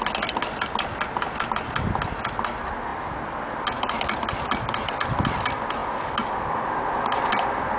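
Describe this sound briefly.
Antique Willcox & Gibbs chain-stitch sewing machine running by hand wheel: a fast, even clatter of clicks from its mechanism.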